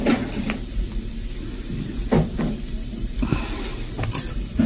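Small clicks and scrapes of pliers and fingers working plastic off a tiny gold-plated connector pin. There are a handful of short, faint ticks, and the sharpest comes about four seconds in.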